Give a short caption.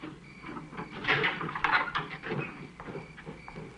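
A fist knocking on a wooden door in two rounds of several sharp knocks.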